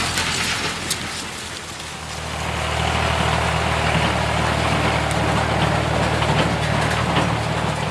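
Heavy farm machinery engine running steadily, a low drone that grows louder about two seconds in and cuts off abruptly at the end, over a steady hiss.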